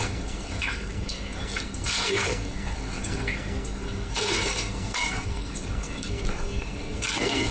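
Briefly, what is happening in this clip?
Bowlfuls of water poured from a steel bowl into an aluminium pressure cooker of soaked moong dal and rice.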